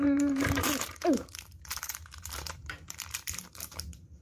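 Crinkly foil blind-bag packet being pulled open by hand, with a dense run of short crackles and crinkles.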